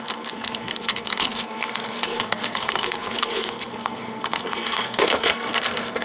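Small irregular clicks, taps and scratches of a box cutter being worked against the security seal on a small cardboard box, with a sharper click about one and a half seconds in and a short scrape about five seconds in.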